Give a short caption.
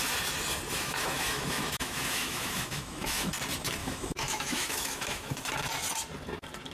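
Oyster mushrooms blanching in a pot of boiling salted water.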